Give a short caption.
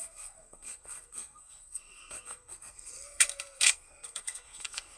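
Polychromos coloured pencil strokes scratching on toned kraft drawing paper, with sharp clicks of pencils being picked out of and set back into a metal pencil tin.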